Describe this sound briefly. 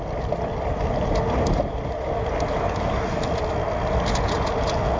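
Riding noise from a bicycle with a handlebar-mounted camera.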